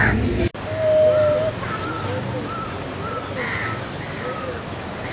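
Birds calling: one held note, then a string of short, arching calls at about two a second. The sound cuts out for an instant shortly before the held note.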